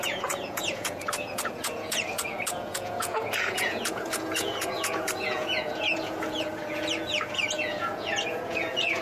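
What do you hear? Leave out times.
Young Light Sussex chickens clucking and calling in short bursts while feeding.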